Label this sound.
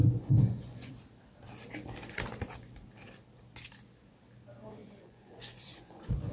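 card wrapper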